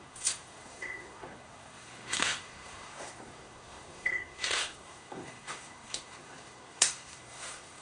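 Fabric rustling as a knitted top is worked over a full-arm cast: about five short swishes a second or two apart, with a few very brief high squeaks between them.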